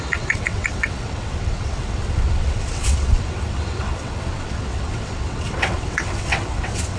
Soundscapes > Nature
Bottlefeeding Lance 04/28/2023
Bottle feeding baby lamb
Baby-lamb, bootle-feeding, farmland, field-recordings